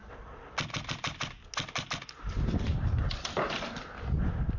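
Airsoft guns firing in two quick strings of sharp cracks, about a dozen shots in all, in the first half. Low muffled bumps follow.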